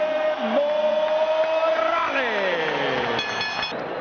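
A ring announcer's amplified voice drawing out one long shouted syllable for about two seconds, then sliding down in pitch, over steady arena background noise. A short high whistle-like tone sounds near the end.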